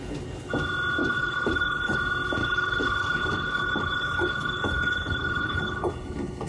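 Electric station departure bell ringing steadily for about five seconds, starting about half a second in and cutting off near the end, over the low hum of a train stopped at the platform.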